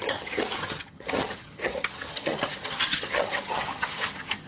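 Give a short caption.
Plastic bubble wrap and packaging crinkling and rustling while a small cardboard box is handled and cut open with a utility knife: irregular crackles and clicks, with two sharp knocks among them.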